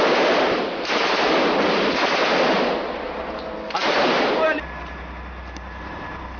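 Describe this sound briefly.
Rifle fire at close range inside buildings.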